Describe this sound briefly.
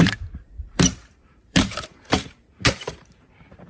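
A heavy axe splitting knotty firewood on a chopping round.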